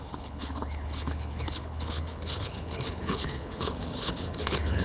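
Light rubbing and scratching as a thin balsa sheet is handled and worked by hand, many small irregular strokes over a steady low hum.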